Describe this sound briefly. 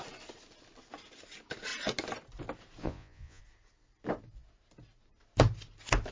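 Hands opening and handling a cardboard action-figure box: irregular taps, knocks and rustles of the packaging.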